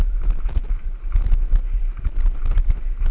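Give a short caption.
Mountain bike ridden fast down a dirt singletrack. Wind buffets the microphone with a heavy low rumble, over a constant irregular clatter of rattles and knocks as the bike bounces over the trail.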